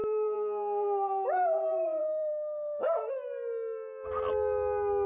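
A long, loud howling wail in three drawn-out notes. Each note starts with a sharp upward yelp and then sags slowly in pitch.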